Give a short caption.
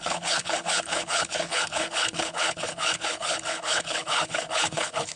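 Wooden-framed bow saw cutting through a log in fast, steady back-and-forth strokes, with a ringing tone from the blade.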